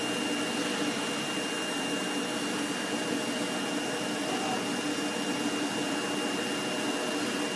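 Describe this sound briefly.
CNC foam cutting machine running.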